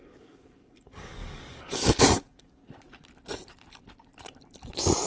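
A man slurping and chewing instant ramen noodles from chopsticks, picked up by a close microphone. There are two loud slurps, about one and a half seconds in and near the end, a shorter one between them, and soft chewing.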